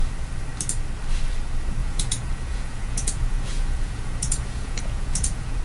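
Computer mouse clicking about five times, a second or so apart, each click a quick double tick of button press and release, over a low steady hum.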